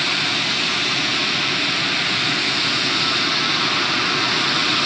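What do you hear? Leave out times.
Single-engine Socata TBM-850 turboprop running.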